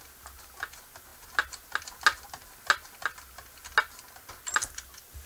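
Irregular clicks and small knocks of hands working the antenna coax plug loose from the rear antenna terminal of a transceiver, over a steady low hum.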